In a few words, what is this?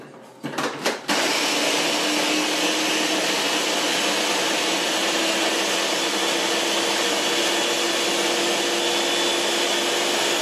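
blender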